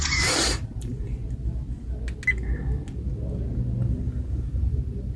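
Viofo A229 Pro dash cam playing its camera-shutter sound as it takes a snapshot, about half a second in. Two short high beeps from its buttons follow, one midway and one at the very end.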